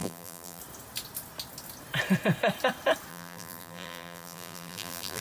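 Water dripping from a boat hull's open drain hole, faint scattered drips. About two seconds in, a person's voice gives a short quick run of about seven pitched pulses, the loudest sound.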